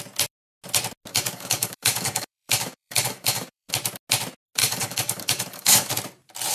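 Manual typewriter keys clacking as letters are typed, in quick clusters of strikes with short pauses between them. Near the end there is about a second of steady rasping noise.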